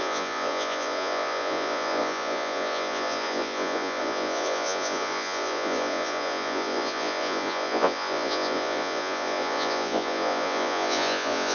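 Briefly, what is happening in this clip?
A Rottweiler chewing and crunching raw turkey necks, cracking the bones: irregular sharp cracks and wet chewing noises.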